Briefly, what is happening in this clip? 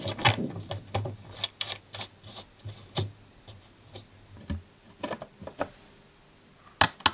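Small metal hardware being handled and screwed into an MDF board: light clicks, scrapes and rattles of a threaded input jack, its nut and an indicator lamp holder.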